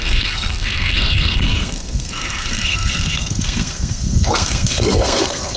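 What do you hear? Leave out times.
Spinning reel cranked in spells, its gears and rotor turning, as a hooked spotted bass is reeled in.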